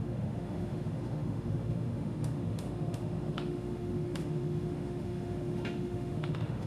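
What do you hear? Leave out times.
Blacksmith's hammer tapping a hot scroll of round mild steel against the anvil face to shape it. The strikes are light and spaced irregularly, some with a short metallic ring.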